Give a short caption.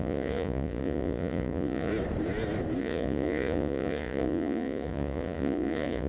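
Dirt bike engine revving hard at racing pace, its pitch swinging rapidly up and down, heard from the rider's helmet camera over a low rumble, with frequent sharp clicks.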